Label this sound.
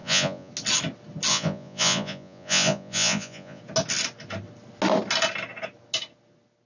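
ratchet wrench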